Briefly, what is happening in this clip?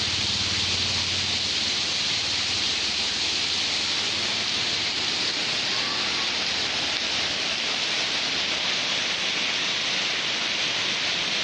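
Heavy tropical rain pouring onto a street and stone paving, a dense steady hiss of splashing drops.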